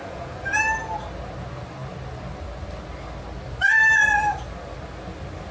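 A house cat meowing twice: a short, softer meow about half a second in, then a louder, longer one about three and a half seconds in.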